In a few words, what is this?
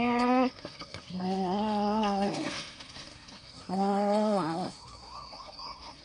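cat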